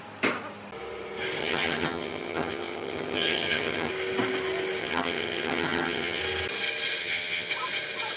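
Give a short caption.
Wood and hand tools knocking in a workshop: a dozen or so sharp, irregular strikes.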